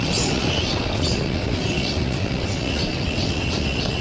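Steady rushing of a distant mountain river tumbling down the valley, heard as an even hiss, with short high chirps repeating over it.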